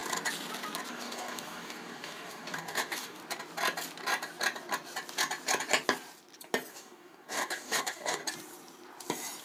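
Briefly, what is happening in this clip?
Scissors cutting through newspaper to cut out a paper blouse pattern: faint runs of quick snips and paper rustling, stopping and starting with short pauses.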